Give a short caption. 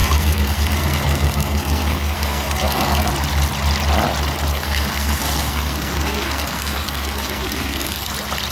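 Water trickling and splashing as Muscovy ducks dabble with their bills in a shallow muddy puddle, with scattered small clicks and splashes.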